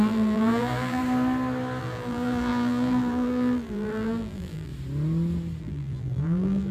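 Side-by-side UTV engine revving hard off the line and holding high revs for about four seconds, then dropping off and revving up and down twice as it works through the mud.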